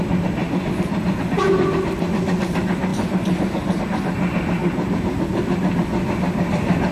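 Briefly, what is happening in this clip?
Narrow-gauge steam locomotive working steadily as it pushes a snowplough through deep snow, growing gradually louder as it draws nearer.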